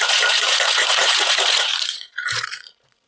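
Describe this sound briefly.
Ice cubes and liquid rattling inside a two-piece metal cocktail shaker shaken hard.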